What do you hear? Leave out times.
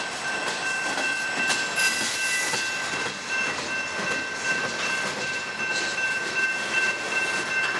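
Double-stack intermodal freight cars rolling past at close range, a continuous rumble and clatter of steel wheels on rail, with a steady high-pitched wheel squeal held throughout.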